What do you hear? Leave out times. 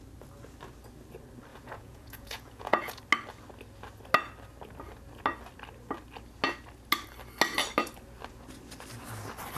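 Close-miked chewing of a big mouthful of kimchi bokkeum (stir-fried kimchi).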